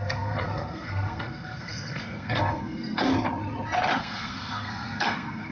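JCB 3DX backhoe loader's diesel engine running steadily while it digs, with several sharp clanks and knocks from the bucket and arm. The loudest knocks come about three and five seconds in.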